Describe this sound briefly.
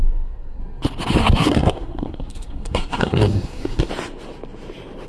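Handling noise of a phone being grabbed with its microphone covered.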